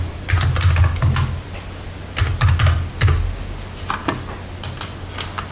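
Typing on a computer keyboard: a quick run of keystrokes, a second short run about two seconds in, then a few scattered single clicks.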